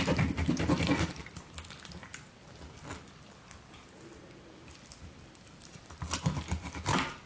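Kitchen knife sawing through the scales and skin of a whole gourami on a wooden cutting board: a rapid crackling rasp for about two seconds. A few sharp clicks follow near the end.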